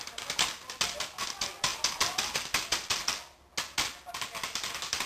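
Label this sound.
dog claws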